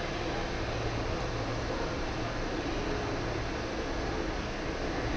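Steady room noise of a large indoor pool hall: a constant hum and hiss, as of ventilation fans.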